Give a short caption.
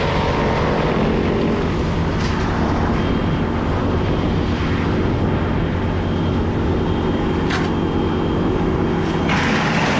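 Small engine of tree-work machinery running steadily at high revs.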